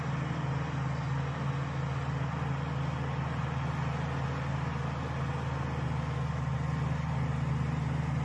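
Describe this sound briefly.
Shantui SD16 crawler bulldozer's diesel engine running steadily under load as the dozer pushes a blade-load of wet earth.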